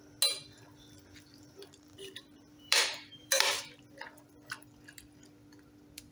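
A steel spoon stirring wet chopped vegetables in a metal pressure cooker pot, clinking and scraping against the pot, with two louder scrapes about three and three and a half seconds in.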